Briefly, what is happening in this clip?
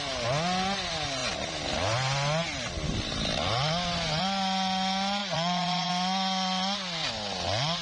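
Stihl two-stroke chainsaw running at high revs throughout.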